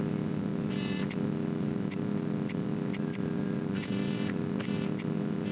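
Computer mouse clicking: about ten short, sharp clicks at uneven intervals over a faint steady hum.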